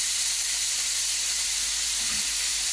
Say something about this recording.
Sound effects > Objects / House appliances
FOODCook-Samsung Galaxy Smartphone Meat, Dousing with Sizzles Nicholas Judy TDC
Dousing meat with sizzles.
douse, meat, sizzle